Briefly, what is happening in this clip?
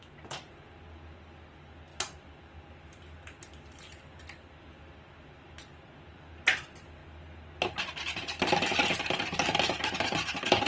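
A few sharp taps as an egg is cracked.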